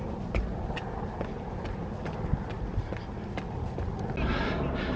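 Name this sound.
footsteps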